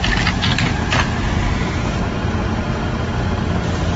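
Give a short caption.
Computer keyboard keys clicking as a short comment is typed.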